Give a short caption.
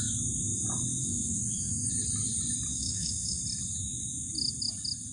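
Steady, high-pitched chorus of insects, such as crickets or cicadas.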